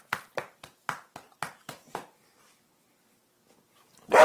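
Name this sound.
dog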